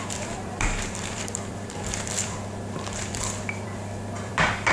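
Knocks and light rustles of a wooden rolling pin handled over plastic-wrapped dough: a sharp knock about a second in and two louder knocks near the end, over a faint steady hum.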